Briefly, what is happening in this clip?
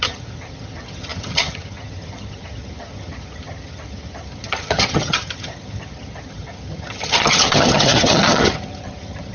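Intermittent rustling and scraping in short bursts.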